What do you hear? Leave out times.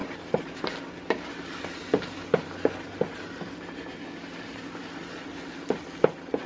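Wooden spoon stirring thick tomato paste in a pot, giving irregular soft knocks in clusters of three or four.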